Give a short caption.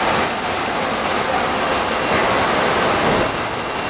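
Blown film extrusion line running: a steady rushing noise of cooling air and machinery, with faint high whines coming and going.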